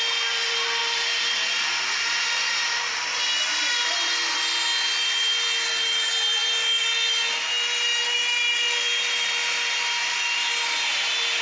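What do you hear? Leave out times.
DeWalt compact router running as the spindle of a CNC router, its bit cutting an engraved letter outline into a wooden board.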